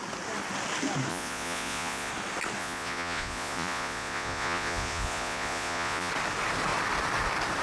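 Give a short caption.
Skis hissing and scraping over packed snow on a downhill run, mixed with wind rushing over the camera microphone.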